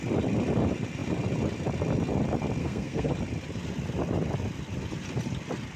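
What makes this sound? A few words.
vehicle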